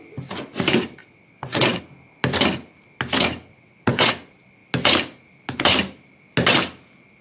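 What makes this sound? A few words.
hand plane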